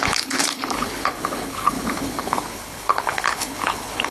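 Irregular small clicks, taps and scrapes of AAA batteries being handled and loaded into a small handheld torch.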